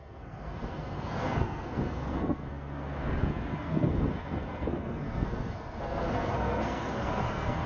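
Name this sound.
truck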